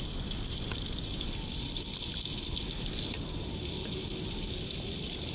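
Vegetables sizzling in a frying pan over a campfire: a steady hiss, with a few sharp pops and crackles.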